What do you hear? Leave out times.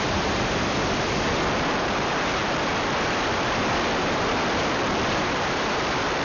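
Loud, steady rushing hiss on the audio of an RC glider's analog FPV video link, with no motor sound because the motor is off during the glide.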